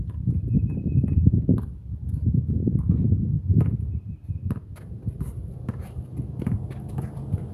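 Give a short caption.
Basketball bouncing and being dribbled on an outdoor hard court, with scattered sharp bounce thuds and the players' footsteps scuffing the surface.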